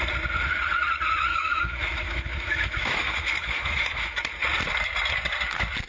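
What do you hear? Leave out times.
Heavy wind rumble and road noise from a camera mounted on a small open yellow kart moving fast along a paved road.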